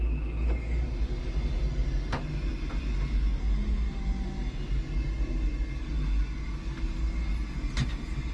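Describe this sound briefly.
A 5-ton electric forklift running, with a steady low hum and rumble from its motors and a few sharp knocks.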